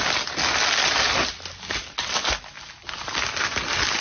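Crinkling of plastic packaging as clear plastic bags of rhinestones are pulled out of a padded mailer and set down on a table. It is loudest for the first second and a half, then settles into quieter, scattered rustles.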